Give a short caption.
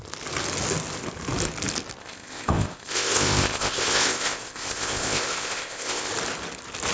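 Packaging crinkling and rustling continuously as it is handled and pulled away from a large boxed statue base.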